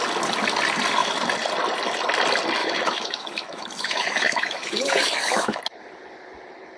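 Running water spraying and splashing, cutting off abruptly about six seconds in, leaving a faint steady hum.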